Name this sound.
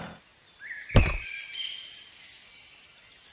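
toy tractor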